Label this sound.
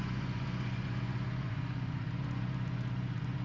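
motorcycle engine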